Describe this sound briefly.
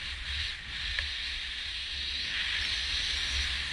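Skis hissing steadily over snow during a downhill run, with an uneven low rumble of wind buffeting the microphone.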